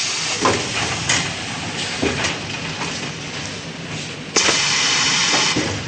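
Semi-automatic toilet paper roll packing and sealing machine running: a steady mechanical noise with several sharp knocks in the first couple of seconds, then a louder knock about two-thirds through followed by a hiss lasting over a second.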